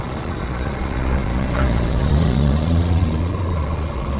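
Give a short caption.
Heavy lorries driving past with their diesel engines running, their horns sounded in about six short toots spread through the stretch.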